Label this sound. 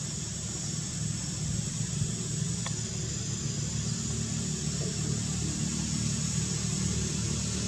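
engine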